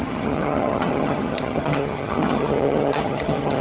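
Pub room ambience: a steady background hum with a thin high whine, and scattered sharp knocks and clinks, the loudest about two seconds in. The sound starts after a moment of silence.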